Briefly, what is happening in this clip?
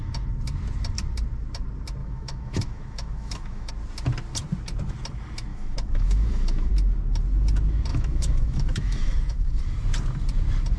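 Hyundai i20's 1.25-litre petrol engine and tyre/road rumble heard from inside the cabin while driving, with many scattered sharp clicks and ticks. The low rumble eases a little.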